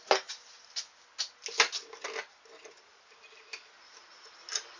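Light knocks and clicks as a cross peen hammer is picked up off a workbench and set into a bench vise: about five sharp knocks in the first two and a half seconds, then two small metal clicks as the vise is worked.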